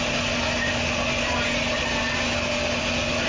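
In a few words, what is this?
hum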